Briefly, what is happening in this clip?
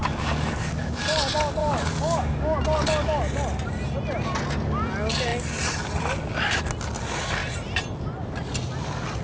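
Shovels scraping and biting into loose soil in short, irregular strokes, moving dirt back into a tree's planting hole.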